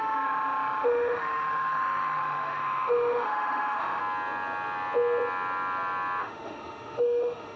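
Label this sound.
patient monitor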